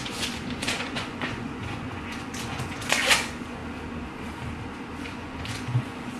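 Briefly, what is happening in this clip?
Paper and plastic handling: sticker sheets in a clear plastic sleeve and a paper mailer are rustled, crinkled and folded, with scattered light taps and a few sharper clicks.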